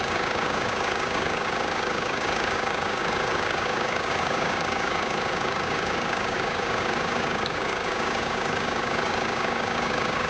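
Mitsubishi Pajero's 3.2-litre diesel engine idling steadily. There is one short click about seven and a half seconds in.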